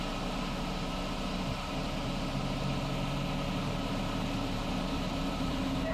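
Idling car engine, a steady low hum with several constant low tones.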